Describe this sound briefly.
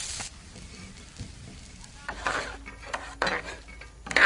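Egg omelettes frying in a large pan with a steady sizzle. A metal spatula scrapes and clinks against the pan in several clusters of sharp strikes.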